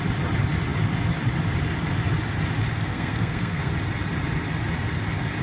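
Gas furnace running with its main burners lit from the relit pilot: a steady low rumble.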